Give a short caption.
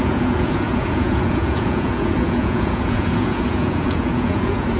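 Steady city street background noise with no distinct events.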